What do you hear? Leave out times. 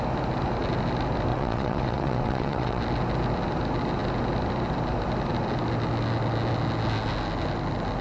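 Roland Aircraft Z602 ultralight's engine and propeller running steadily in flight, heard from inside the cockpit as a constant drone with a high whine on top.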